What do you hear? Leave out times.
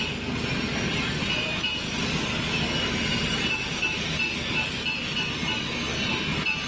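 Handheld angle grinder grinding the weld on a 24-inch steel pipe joint.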